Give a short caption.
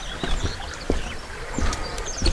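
Steady footsteps of a person walking, with wind buffeting the microphone and a few faint bird chirps.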